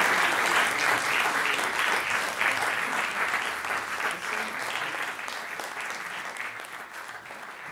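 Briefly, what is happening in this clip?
Audience applauding, many hands clapping together, fading away gradually to silence.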